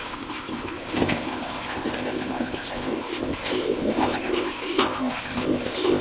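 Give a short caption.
A flock of domestic pigeons cooing together: many overlapping low, warbling coos, with scattered light clicks.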